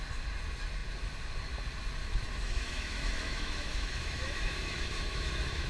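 Busy street ambience: an uneven low rumble of passing traffic, with faint voices of passers-by.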